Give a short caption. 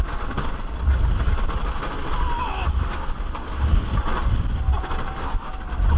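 On board a wooden roller coaster in motion: wind buffets the microphone over the rumble of the train on its wooden track, with riders' shouts now and then.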